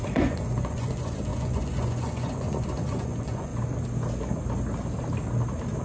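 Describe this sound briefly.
Large steel pot of water at a rolling boil on an electric stove: steady bubbling with a low hum underneath and faint crackle.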